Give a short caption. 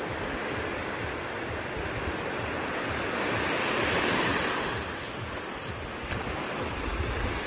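Small ocean waves breaking and washing up a sandy beach.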